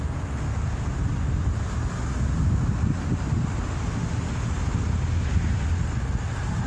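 Wind buffeting the microphone: a steady, fluctuating low rumble.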